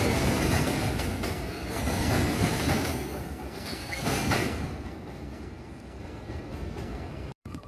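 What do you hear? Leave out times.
A New York City subway train runs slowly along elevated track.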